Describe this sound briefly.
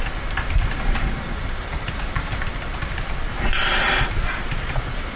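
Typing on a computer keyboard: a run of light, irregular key clicks as a machine name is entered.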